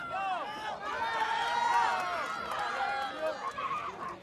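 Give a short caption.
Spectators in the stands shouting and cheering, many voices overlapping.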